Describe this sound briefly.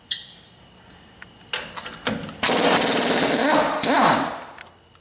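Air impact wrench with a 17 mm swivel socket hammering loose the front brake caliper's retaining bolts: two short bursts.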